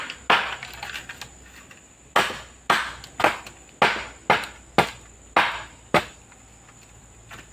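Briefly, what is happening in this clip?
Blade hacking the nodes off bamboo poles.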